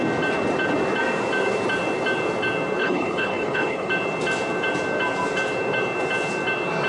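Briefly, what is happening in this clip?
Level crossing bells ringing steadily with a rapid repeated ding while the boom gates are down.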